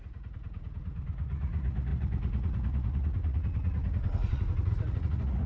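Auto-rickshaw's small engine running with a rapid, even pulse, heard from inside the passenger cabin, getting louder over the first two seconds and then holding steady.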